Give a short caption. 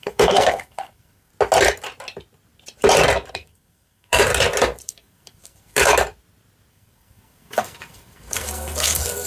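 Hard plastic toy fruit pieces clattering and knocking into a plastic toy sink in short bursts.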